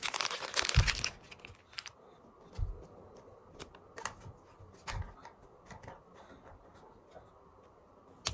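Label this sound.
candy wrapper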